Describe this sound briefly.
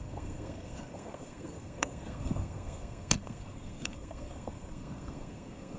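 Shallow sea water sloshing close to the microphone of a wading angler, with a few sharp clicks from handling the spinning reel and rod.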